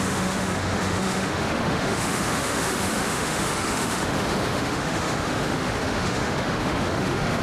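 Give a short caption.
E-flite Apprentice S 15e RC trainer heard from on board in flight: its electric motor and propeller run steadily under constant wind rush on the small camera's microphone.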